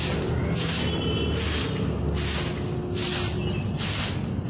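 Short hand broom swept across paving stones in quick, even strokes: a swishing hiss about every three-quarters of a second, seven strokes in all.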